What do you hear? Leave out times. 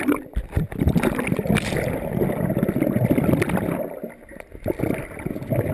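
Pool water splashing and churning right at the microphone as the camera dips in and out of the water. The sound comes in three long spells.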